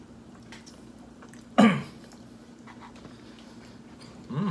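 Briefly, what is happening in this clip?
A man eating: a few faint clicks of a fork and mouth sounds.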